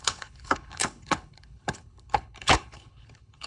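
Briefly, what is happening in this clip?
Paper being handled and torn by hand, with rustling and crinkling.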